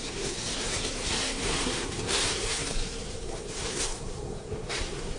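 Thin plastic bags being handled, giving soft, irregular rustling and crinkling.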